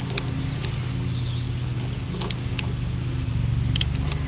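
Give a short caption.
A steady low machine hum, with scattered light clicks and taps as a hand tool turns the liquid-line service valve on an air-conditioner condensing unit to close it.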